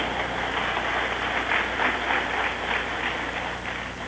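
Audience of schoolchildren clapping in a hall: a dense, even patter of many hands that thins out near the end.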